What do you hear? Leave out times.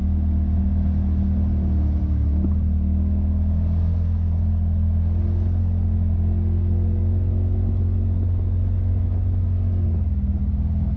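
Side-by-side UTV engine heard from the driver's seat, running steadily under changing throttle, its pitch rising and falling several times as it climbs and eases along.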